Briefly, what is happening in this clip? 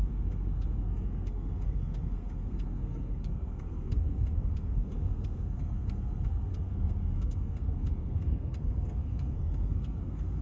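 Car driving at steady road speed, heard from inside the cabin: a low, even rumble of tyre and engine noise.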